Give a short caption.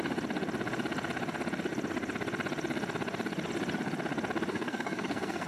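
Mil Mi-171Sh military transport helicopter hovering low and close: steady, loud rotor and turboshaft engine noise with a faint high whine, unchanging throughout.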